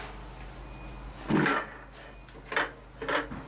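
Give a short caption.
Young crow tapping its beak against a metal pipe: a series of irregular sharp taps.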